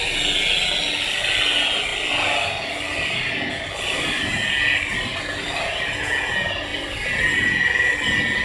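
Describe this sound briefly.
Handheld electric rotary polisher running with a steady whine as its pad buffs a car's painted door panel.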